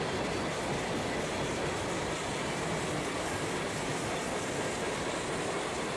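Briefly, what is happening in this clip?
Freight train of empty coal hopper cars rolling past, with the steady rumble and clatter of steel wheels on the rails.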